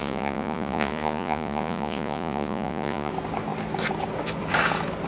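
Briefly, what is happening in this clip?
Live turkeys crated on a transport truck shifting against the metal cages, making scattered short clicks and knocks.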